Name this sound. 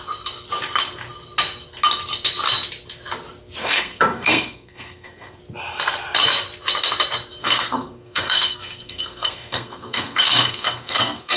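metal tools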